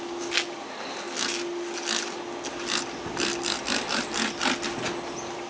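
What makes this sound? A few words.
spray bottle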